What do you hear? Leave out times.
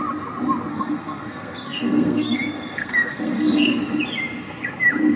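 Small birds chirping and twittering in many short, quick calls, over a low murmur that comes and goes.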